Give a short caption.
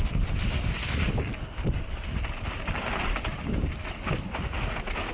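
Mountain bike descending a dirt trail at speed: tyres rolling over the rough ground and the bike knocking and rattling over bumps, with wind buffeting the microphone.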